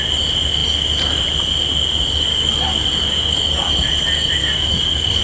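Steady night chorus of crickets, a continuous high-pitched drone, with a low rumble underneath.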